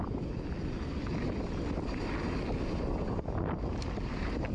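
Mountain bike rolling along a dry dirt singletrack, with wind rushing over the GoPro's microphone and tyre noise from the trail; a few short clicks, near the start and around three and a half seconds in, stand out from the steady rush.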